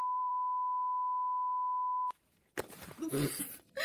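A steady single-pitch test-tone beep of the kind played with television colour bars (bars and tone), held loud and unchanging and then cut off suddenly a little over two seconds in. Short noises and a brief voice sound follow near the end.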